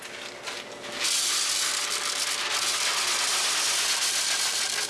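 Crushed dry noodles poured from a bag into a blender jar, a steady crackling hiss that starts about a second in.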